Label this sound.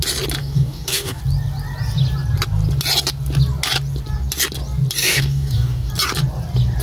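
wok stirring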